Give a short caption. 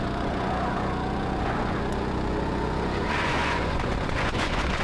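Go-kart engine running hard, heard from the driver's seat.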